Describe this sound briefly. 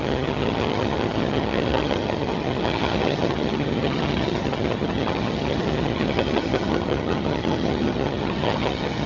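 A freight train of covered hopper cars rolling past close by, a loud, steady rumble with the wheels clicking over the rail joints.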